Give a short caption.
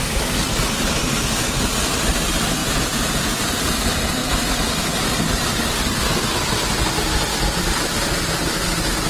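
Rushing water.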